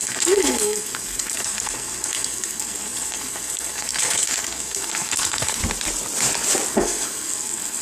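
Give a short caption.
Ground beef and onion frying in a pan with a steady sizzle, while a plastic bag of thawed frozen spinach is handled and crinkles, giving scattered clicks and rustles.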